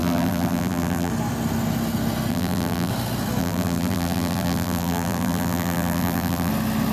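Diesel engine of a Dynapac single-drum road roller running steadily at a low, even pitch as the roller moves slowly over gravel.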